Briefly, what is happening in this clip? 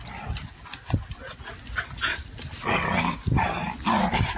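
A group of young dogs playing together.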